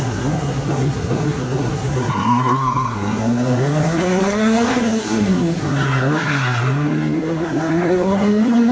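A car's engine revving up and down several times as it is driven hard through a cone course, with short tyre squeals.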